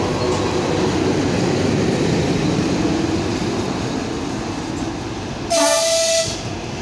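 ChS8 electric locomotive and its passenger coaches rolling past close by, a steady rumble of wheels on the rails. About six seconds in, a short high horn blast sounds for under a second.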